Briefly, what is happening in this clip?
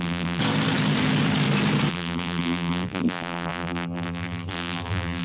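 Battle sounds.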